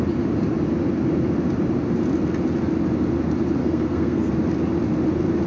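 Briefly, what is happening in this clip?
Steady cabin noise of a Boeing 737-800 airliner in climb: jet engines and airflow making an even, low rushing hum that does not change.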